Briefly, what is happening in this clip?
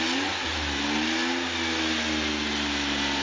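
Smart Brabus Roadster's 1.4-litre bi-turbo V6, built from two 698 cc turbocharged three-cylinder engines, being revved.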